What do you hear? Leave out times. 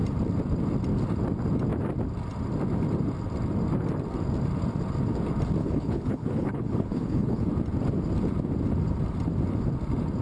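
Wind buffeting the microphone of a handlebar-mounted GoPro Hero 2 on a moving bicycle.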